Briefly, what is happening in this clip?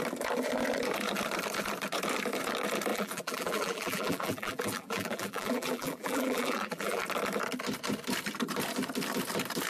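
Dense, rapid clatter of sledgehammer blows and fired-clay bricks and mortar breaking off a brick wall and tumbling onto rubble, with hardly a pause.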